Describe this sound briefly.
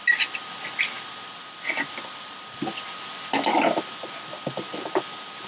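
Cardboard trading-card box being opened by gloved hands: scattered sharp clicks and taps of stiff cardboard.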